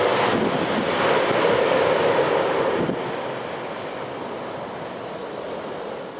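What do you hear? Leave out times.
Boeing 737-800's CFM56-7B jet engines spooling up in reverse thrust on the landing rollout, just after touchdown.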